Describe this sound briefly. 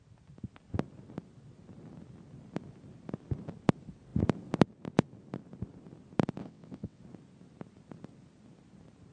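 Irregular sharp clicks and soft low thumps.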